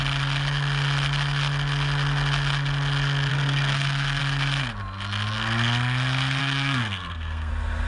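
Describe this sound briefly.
Brushless electric motor and propeller of an RC MX2 aerobatic model plane, heard close up from a camera mounted on the plane, running with a steady buzzing tone.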